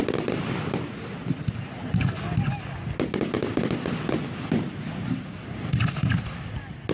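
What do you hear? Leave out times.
Aerial firework shells bursting overhead: clusters of sharp bangs and crackles come in quick runs, with short lulls between them.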